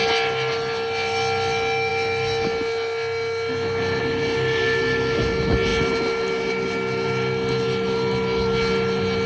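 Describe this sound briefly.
Live metal band's amplified electric guitars holding a loud, steady droning chord through the PA, with several notes sustained and no drums playing.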